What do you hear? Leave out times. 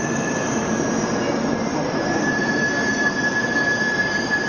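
Shinkansen 700 Series bullet train arriving at the platform, its cars rushing past as it slows.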